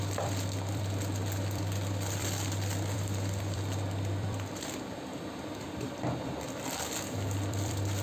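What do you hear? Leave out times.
Clear plastic bag crinkling and rustling as a plush toy cactus is slid out and unwrapped by hand, with a few sharp clicks and taps. A low steady hum stops and starts in long stretches underneath.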